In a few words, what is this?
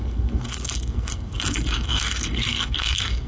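eggshell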